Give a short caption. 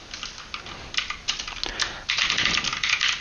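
Typing on a computer keyboard.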